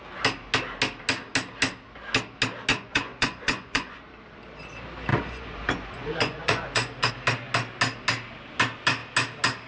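Small hammer striking a silver ring on a steel ring mandrel to shape it. The sharp metallic taps come about three a second, stop for about two seconds midway, then resume.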